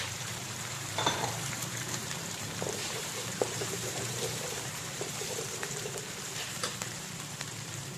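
Eggs frying and sizzling in a metal wok with sliced onions, a steady hiss. A few sharp clicks and scrapes of a metal spatula against the wok come through as the yolks are broken and stirred, the loudest about one and a half seconds in.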